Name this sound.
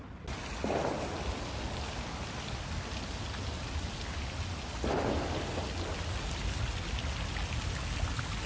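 fountain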